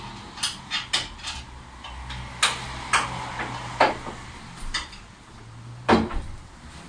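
Irregular metallic clicks and knocks as a bed leg is fitted to a wall-bed frame and a bolt is put through it, the sharpest knocks about two and a half seconds in and again near the end.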